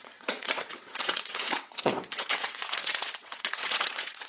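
A cardboard blind box pulled open, and the silver foil bag from inside it crinkling in the hands, in a run of irregular crackles, the sharpest about two seconds in.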